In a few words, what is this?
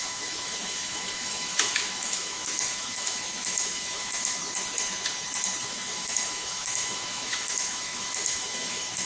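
computer mouse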